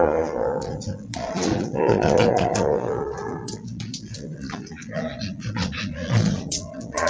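Dogs barking off and on, loudest near the start and again around one and a half to two and a half seconds in, with light clicks scattered between.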